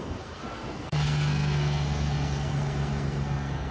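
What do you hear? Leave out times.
City street traffic: cars passing with a low rumble.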